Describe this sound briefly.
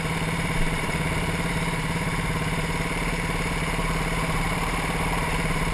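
BaltMotors Motard 200 supermoto's single-cylinder four-stroke engine running at steady revs, with a couple of short knocks.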